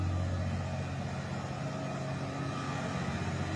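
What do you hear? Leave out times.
Fire engine's motor running steadily, a low even hum with no change in speed.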